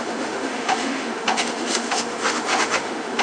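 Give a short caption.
Kitchen knife cutting through soft floured dough onto parchment paper.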